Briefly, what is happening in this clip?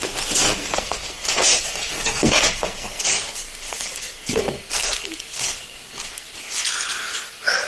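Cardboard packaging, foam inserts and paper wrapping being handled: irregular rustling, crinkling and scraping as pieces are pulled out of a box.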